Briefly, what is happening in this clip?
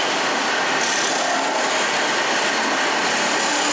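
Spinning pot-finishing lathe running with a steady rushing, rubbing noise as a metal scourer and gloved hands scrub the inside of the turning pressure-cooker pot with water.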